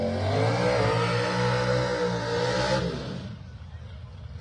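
Drag car doing a burnout: the engine is held at high revs with the rear tyres spinning and hissing, then eases off about three seconds in. A short rev follows near the end.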